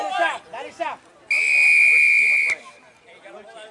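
A rugby referee's whistle blown once, one steady, high, loud blast lasting just over a second, stopping play at the tackle. Players shout just before it.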